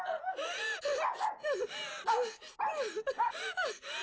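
A woman sobbing and wailing in grief, in short broken cries that rise and fall in pitch, with gasps between them.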